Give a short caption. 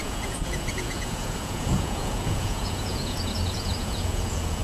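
Steady rumble of road traffic.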